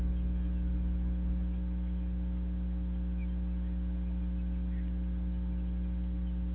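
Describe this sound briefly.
Steady electrical mains hum.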